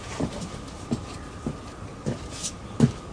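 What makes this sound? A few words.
footsteps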